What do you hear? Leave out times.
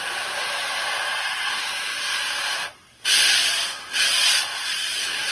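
Gravity-feed airbrush spraying black paint in a steady hiss of air.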